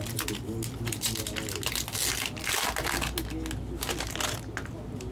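Foil wrapper of a trading-card pack crinkling as it is handled and torn open, with the loudest crackle about two and a half seconds in.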